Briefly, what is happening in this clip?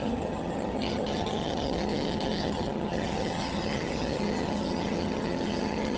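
Motorcycle engine running hard as the bike accelerates from about 60 to 90 km/h, its pitch slowly climbing, with wind rushing over the onboard camera microphone.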